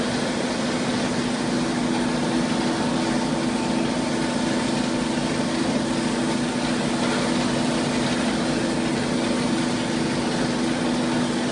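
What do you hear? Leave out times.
XZ50 mortar plastering machine running steadily while it sprays mortar through a hose-fed spray gun.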